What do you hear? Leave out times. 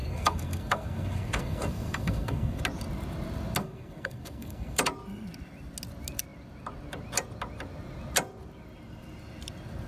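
Pliers clicking and scraping against a metal pin and the Snapper mower's steel shift-lever bracket, giving irregular sharp metal clicks over a steady low rumble.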